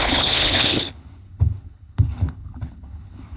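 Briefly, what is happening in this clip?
Kyosho Mini-Z Buggy's small electric motor and gear drivetrain whining as the throttle is worked with the wheels spinning free. It goes in several bursts with short pauses.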